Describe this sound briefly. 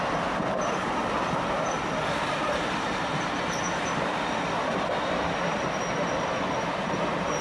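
Slow-moving steam-hauled train of bogie passenger coaches rolling past behind Taff Vale Railway O2 class 0-6-2T tank engine No.85: a steady rumble of wheels on track with scattered clicks over rail joints.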